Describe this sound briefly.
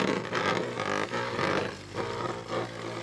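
Two metal-wheeled Beyblade spinning tops spinning against each other on a plastic stadium floor: a steady grating whir full of small ticks.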